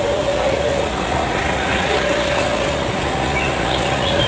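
Diesel locomotive of an approaching passenger train running with a steady low rumble. Over it, two steady notes, one lower and one higher, take turns about once a second.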